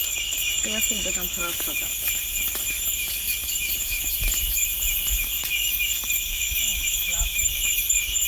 Koh mak field night
Night walk on Koh Mak island in Thailand
field, ambient, crickets, kohmak, thailand, nature, evening, night